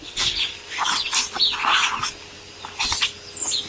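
A picture-book page being turned, paper rustling and flapping over the first two seconds or so, with small birds chirping faintly in short high notes.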